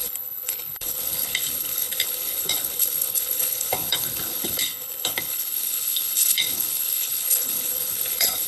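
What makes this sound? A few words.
spoon stirring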